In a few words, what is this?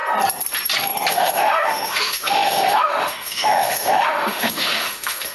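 dog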